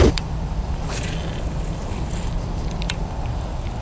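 A single short thump about a quarter second in, followed by a faint click. Then low handling and outdoor background noise, with one sharp click about three seconds in.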